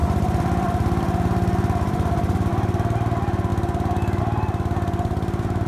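Small petrol engine of an off-road lawn-tractor-type machine running steadily, with rapid, even firing pulses.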